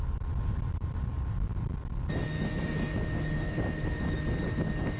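A 100 HP Honda outboard motor running with the boat under way. About two seconds in the sound changes abruptly to a steadier hum with a thin high whine held over it.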